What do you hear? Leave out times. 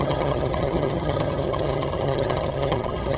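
Steady rumble and vibration of a bicycle rolling over a brick-paved cycle path, picked up by a handlebar-mounted action camera.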